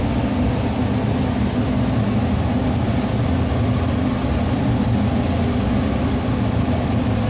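Steady hum and hiss of a running fan, unchanging throughout.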